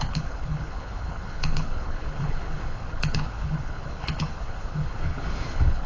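Computer mouse button clicking: four pairs of short sharp clicks spaced about a second and a half apart, over a low room hum.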